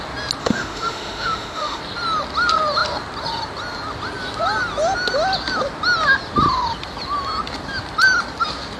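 A litter of young puppies whimpering and squeaking together, many short high-pitched cries overlapping without pause. A sharp click cuts in about half a second in, and another near the end.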